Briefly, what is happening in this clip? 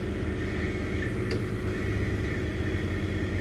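Heavy equipment engine running at a steady speed, with a few faint clicks and knocks.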